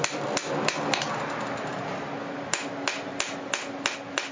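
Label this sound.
blacksmith hammer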